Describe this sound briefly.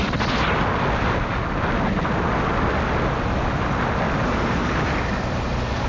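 Motorcycle engine running steadily at cruising speed, with heavy wind rumble on the microphone.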